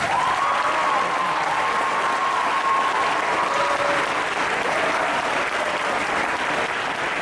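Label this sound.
applause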